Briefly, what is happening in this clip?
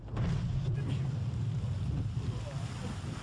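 Landing craft (LCVP) crossing rough sea: engine and hull noise under rushing water, spray and wind.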